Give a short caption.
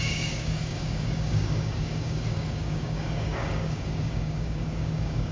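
Steady low electrical hum over a constant rumbling noise from running shop machinery, with the welding arc not yet struck.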